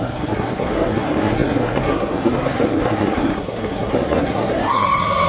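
Alien 5-inch FPV racing quadcopter's brushless motors whining over wind rush as it skims low, the pitch wavering with throttle. About four and a half seconds in, the throttle is punched for a climb and the whine jumps sharply higher and holds.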